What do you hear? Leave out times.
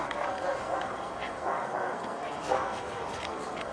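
Giant Schnauzer puppy giving a few short, scattered dog vocalisations while playing with a tug toy.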